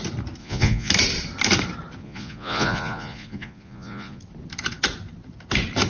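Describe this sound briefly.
Irregular plastic clicks, taps and knocks as an old thermostat's plastic base plate is worked loose from the wall and handled, with a screwdriver working at its terminal screws.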